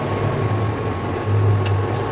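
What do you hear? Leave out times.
Hot water poured from a steel pot into a bowl of flour to make a batter, splashing steadily.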